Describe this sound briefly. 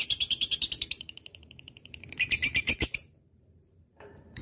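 Lovebird singing its long 'ngekek' chatter.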